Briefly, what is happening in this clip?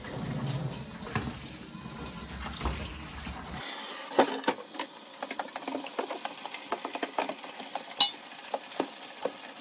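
Kitchen tap running into a stainless steel sink during dishwashing.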